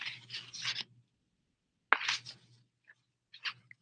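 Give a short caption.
Four short bursts of crackling, rustling handling noise close to the microphone.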